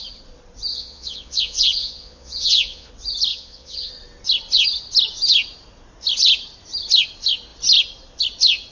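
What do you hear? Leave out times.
A flock of house sparrows chirping in quick runs of short chirps.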